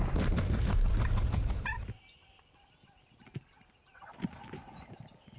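Arrow-shot wild turkey gobbler flopping on the ground, its wings beating hard and fast against the dirt. About one and a half seconds in it gives way to a much quieter stretch with a few soft wing thumps and faint chirps.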